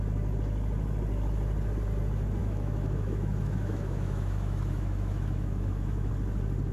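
A vehicle's engine running steadily with a deep, constant drone as it drives over a muddy, rutted track.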